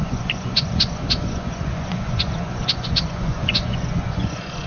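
Birds chirping with short, scattered high calls over a steady low outdoor rumble.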